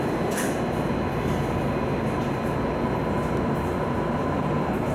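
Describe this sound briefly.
MARTA rapid-transit rail car standing at a station with a steady hum.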